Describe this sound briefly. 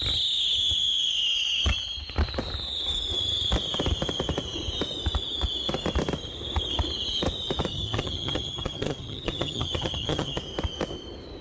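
Fireworks going off.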